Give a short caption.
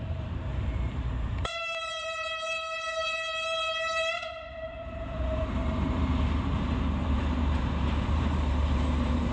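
Diesel freight locomotive sounding a single-tone horn in two long, steady blasts.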